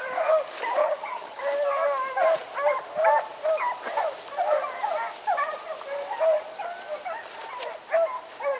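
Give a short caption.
Pack of rabbit hounds baying nonstop on a running rabbit's trail, several voices overlapping in a steady stream of short calls: the dogs are in full chase.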